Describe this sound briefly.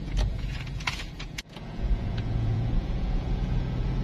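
Car driving, heard from inside the cabin: a steady low engine and road hum with scattered light clicks and rattles.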